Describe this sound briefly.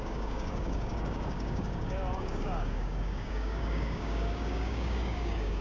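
Steady city traffic heard from a moving bicycle: a constant low rumble with buses and cars running close alongside.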